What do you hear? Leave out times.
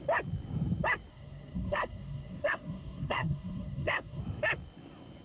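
A dog barking at a feral pig it is holding at bay.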